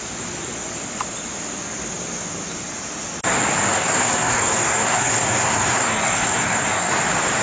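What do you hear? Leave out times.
Summer outdoor ambience: insects droning steadily at a high pitch.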